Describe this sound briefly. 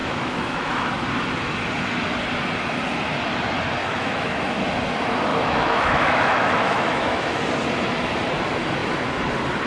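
British Airways Airbus A380's four Rolls-Royce Trent 900 turbofans running at taxi power.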